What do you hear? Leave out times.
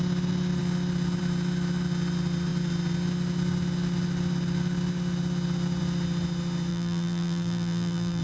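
Multirotor drone's electric motors and propellers heard from the drone's own onboard camera: a loud, steady buzzing hum with a strong low tone.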